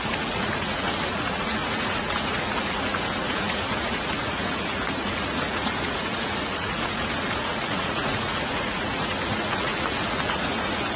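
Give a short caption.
Steady rain falling, an even hiss with faint scattered drop ticks that holds unchanged throughout.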